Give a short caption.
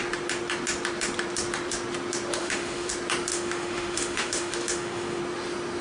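A new UK three-pin plug wiggled and worked in and out of a new plastic wall socket: its pins and plastic body click and rattle in quick runs of sharp clicks, in four spells with short pauses between. A faint steady hum lies underneath.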